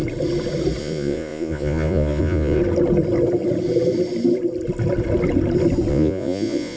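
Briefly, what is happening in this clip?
Scuba diver breathing through a regulator underwater.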